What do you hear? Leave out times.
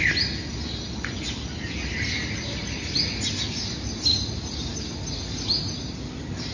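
Birds chirping in short, scattered calls over a steady low background rumble.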